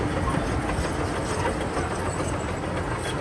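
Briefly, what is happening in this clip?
Shantui DH17B2 crawler bulldozer working: its diesel engine running steadily under load while the steel tracks clank and rattle.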